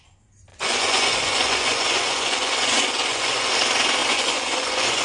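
Electric food chopper with a whisk attachment switched on about a second in, its motor running steadily with a constant hum as it whips eggs and sugar for a cake batter.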